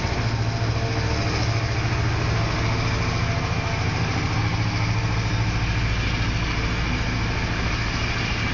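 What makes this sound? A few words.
diesel locomotive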